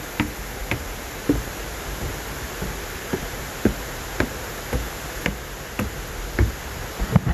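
Footsteps, about two a second, each landing as a short knock, over a steady rush of falling water from the nearby falls.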